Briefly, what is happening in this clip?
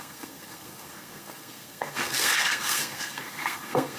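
Spiral-bound sketchbook lifted and turned.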